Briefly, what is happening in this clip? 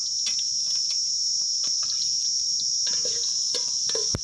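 A steady high-pitched insect drone, with a metal spatula clicking and scraping against an aluminium pot as chopped onions are tipped in and stirred.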